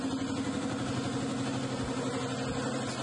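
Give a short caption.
Steady machine running: a constant low hum with an even hiss over it, unchanging throughout.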